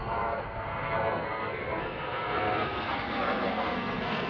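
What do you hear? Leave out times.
Four Pratt & Whitney F117 turbofans of a C-17 Globemaster III on a low demonstration pass.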